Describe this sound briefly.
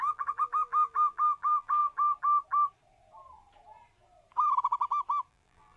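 Zebra dove (perkutut) singing.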